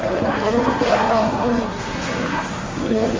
mainz, templerstraße: hotel - the city, the country & me: hotel foyer
the city, the country & me: may 7, 2016